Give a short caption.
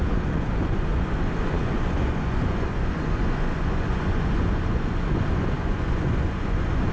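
Honda Rebel 300's single-cylinder engine running steadily at riding speed, with road and wind noise.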